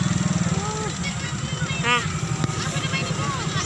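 An engine running steadily close by, a low rumble with a fast even pulse, under scattered voices of people talking.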